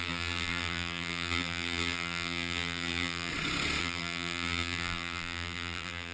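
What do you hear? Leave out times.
Ice kart's engine running under throttle, heard from the kart itself, its pitch rising and falling through the corners.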